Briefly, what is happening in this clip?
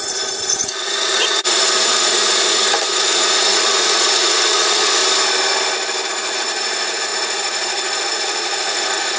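Metal lathe running while cutting steel, starting with a 1-inch drill bit fed into the work from the tailstock: a steady whine of several tones from the motor and gearing.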